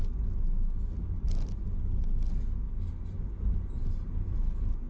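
Steady low rumble of a car's engine and tyres, heard from inside the cabin while driving along a street, with a few light clicks.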